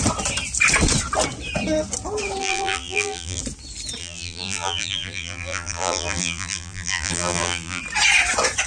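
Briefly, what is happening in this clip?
Chickens clucking as they peck dried corn kernels from a hand.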